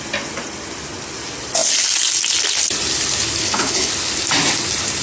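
Sliced onions dropped into hot oil with frying cashews and cloves in a nonstick kadai, setting off a sudden loud burst of sizzling about one and a half seconds in that settles into steady frying. A silicone spatula stirring the onions adds a few light taps and scrapes.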